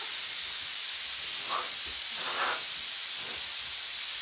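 Compressed-air blow gun hissing in one loud, steady, unbroken blast.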